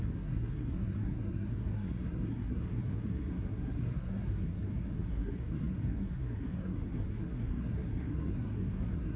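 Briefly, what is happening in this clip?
Steady low cabin rumble of a Boeing 737-800 with its CFM56 jet engines running, heard from a seat beside the wing.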